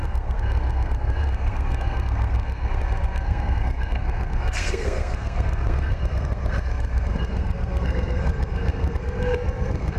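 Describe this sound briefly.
Amtrak P42DC diesel-electric passenger locomotive approaching and drawing alongside at the head of its train, its GE V16 diesel engine giving a heavy, steady rumble.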